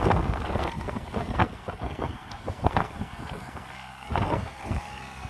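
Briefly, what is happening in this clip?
Wind buffeting the microphone in gusts over a Kubota compact tractor's diesel engine running as it drives around.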